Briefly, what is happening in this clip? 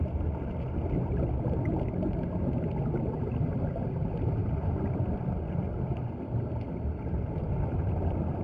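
Underwater noise picked up by a submerged camera: a steady low rushing of water and streaming air bubbles from the walkers' air-fed diving helmets.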